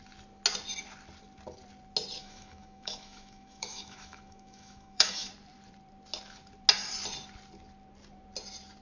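A metal fork tossing watermelon cubes in a bowl: irregular scrapes and clinks of the fork against the bowl, every second or so, with a faint steady hum underneath.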